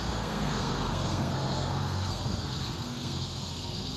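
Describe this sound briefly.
Rear-loader garbage truck running with a steady low hum, under a steady high hiss.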